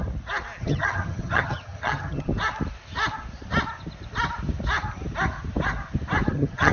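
German Shepherd vocalising in short, rhythmic calls, about two or three a second, while holding a grip on a bite sleeve.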